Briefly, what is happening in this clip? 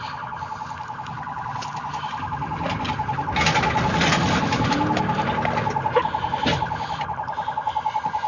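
Police cruiser's siren heard from inside the cabin.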